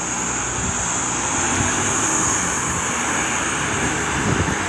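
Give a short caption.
Distant jet airliner overhead.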